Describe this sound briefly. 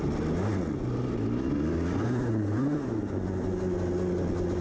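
Yamaha Blaster's two-stroke single-cylinder engine running under load on a trail ride, its pitch repeatedly rising and falling with the throttle.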